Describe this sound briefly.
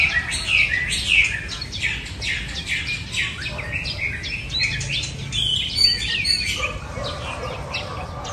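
Many small birds chirping and twittering at once in a morning chorus, a dense stream of short, high chirps.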